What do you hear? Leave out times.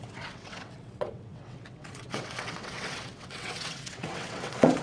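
Packaging being handled: paper inserts, cardboard box flaps and bubble wrap rustling and crinkling in irregular crackles and taps.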